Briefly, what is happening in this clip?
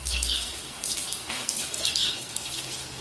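Steady rain falling, an even hiss throughout.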